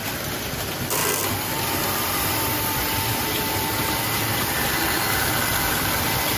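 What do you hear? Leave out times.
Märklin HO model trains running on the layout: a steady rumble of their motors and wheels on the track.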